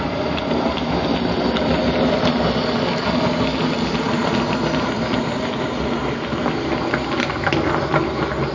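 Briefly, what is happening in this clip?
Model OO diesel locomotive, a Hornby RailRoad Class 31, running under analog DC with no sound decoder fitted: a steady whirr from its motor bogie, with wheels clicking over rail joints and pointwork.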